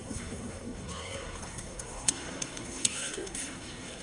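Metal tongs working charcoal in a clay bowl, with two sharp clicks about two and three seconds in, under faint background voices.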